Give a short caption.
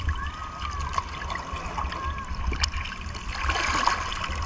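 Sea water sloshing and lapping in small waves close to a microphone held at the waterline, with irregular splashing as people wade and pay out a net.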